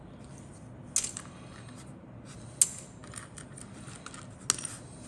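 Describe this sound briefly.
Small grey plastic parts of a 1/48 scale model aircraft kit clicking and tapping against each other as they are handled.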